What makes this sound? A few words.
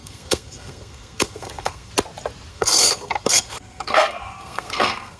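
cleaver chopping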